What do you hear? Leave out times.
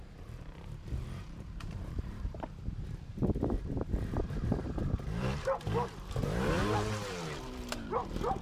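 Trials motorcycle engines revving in repeated throttle blips as the bikes pick their way over rocks, the pitch rising and falling several times, busiest in two stretches.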